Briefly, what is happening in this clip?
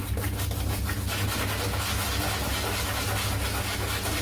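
Shaving brush scrubbing thick shaving-soap lather onto a bare scalp: a steady wet rubbing and scratching.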